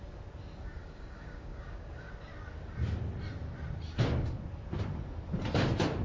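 Footsteps on a metal-plate walkway ramp, several heavy thudding steps starting about two and a half seconds in, with faint bird calls before them.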